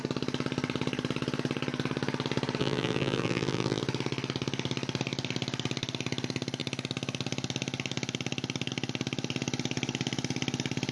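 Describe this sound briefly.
Mud boat tiller's engine running steadily as the tiller works through a flooded rice paddy, holding an even pitch.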